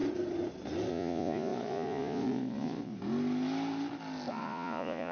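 Lifted Chevy Blazer mega mud truck's engine revving hard under acceleration: the pitch climbs, drops sharply about three seconds in, climbs again, then eases off near the end.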